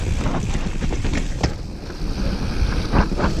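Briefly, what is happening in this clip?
Wind rumbling on the microphone of a camera riding on a mountain bike as it descends a dirt singletrack, with the tyres and frame rattling and knocking over bumps in the trail.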